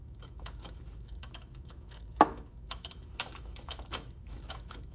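Irregular light clicks and rattles of a gloved hand squeezing and working the shift-cable retaining clips on the transmission, with one sharper metallic clink about two and a half seconds in.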